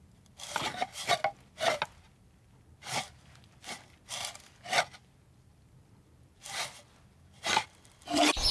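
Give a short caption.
A run of animal and bird calls.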